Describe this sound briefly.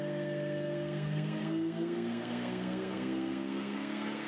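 Jeep 4.6 stroker straight-six running on an engine dyno: it runs loud and steady.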